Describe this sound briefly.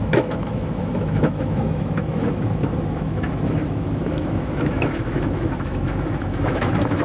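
JCB backhoe loader's diesel engine running steadily as its rear bucket digs into a pile of broken stone. Repeated knocks and clatter of rocks striking the steel bucket and the tractor trolley come through again and again.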